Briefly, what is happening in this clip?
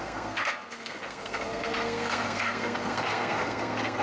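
Liebherr 918 wheeled excavator's diesel engine running steadily under hydraulic load.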